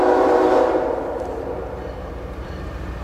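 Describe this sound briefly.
Air horn of an approaching CSX freight locomotive.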